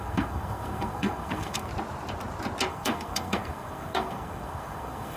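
Wood fire crackling inside a small homemade ammo-can wood stove: scattered sharp snaps at uneven intervals, a few louder ones around the middle and about four seconds in.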